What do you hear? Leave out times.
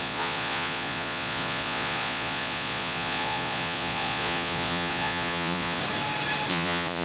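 Tandem log band saw line running: a loud, steady machine noise over a low hum.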